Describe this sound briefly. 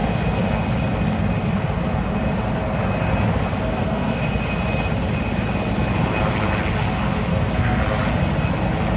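Heavy-lift helicopter hovering low while it fills its water tank, its rotors and engines running steadily and loudly with a fast, even rotor beat.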